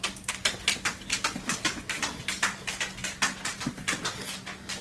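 A toddler chewing tomatoes with her mouth open, making faint, quick smacking clicks, several a second and irregular.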